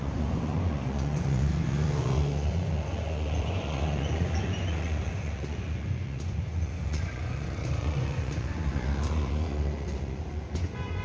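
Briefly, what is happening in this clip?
Street traffic: cars and motorcycles passing close by, steady engine and tyre noise that swells and fades as each goes past.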